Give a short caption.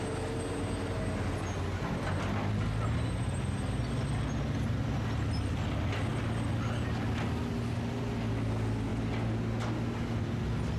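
Diesel engines of Caterpillar crawler excavators and a ten-wheel dump truck working together: a loud, steady drone with whining tones that drift slightly in pitch as the machines dig and load, and a few faint knocks.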